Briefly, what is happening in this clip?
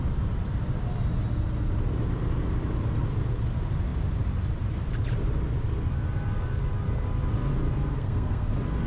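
City traffic heard from a moving motorbike: a steady low rumble of engine and road noise, with surrounding cars and buses.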